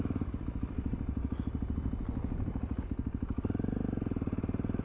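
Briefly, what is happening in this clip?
A Voge 300 Rally's single-cylinder engine running under way, its pitch rising and falling several times as the rider accelerates and changes gear.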